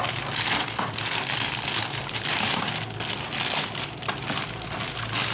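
Clear plastic packing bag crinkling as it is pulled off a grey plastic printer part: a continuous crackle with sharper crackles here and there.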